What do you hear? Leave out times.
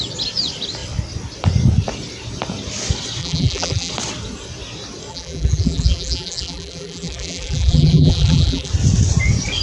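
Outdoor ambience.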